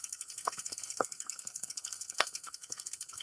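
Mountain bike's rear freewheel hub ticking rapidly as the bike is wheeled along by hand, coasting without pedalling, with a few louder knocks from tyres and feet on loose stones.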